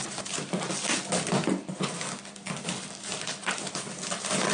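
Cardboard shipping box being cut and pried open: scissors working through the packing-tape seal, tape ripping and cardboard rustling in a string of irregular scrapes and rips, the loudest near the end.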